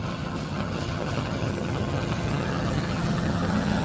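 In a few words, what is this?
outboard motor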